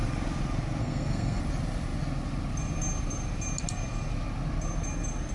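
Steady low rumble of passing road traffic and wind, with a thin, high ringing tone that comes back about halfway through and a single click a second later.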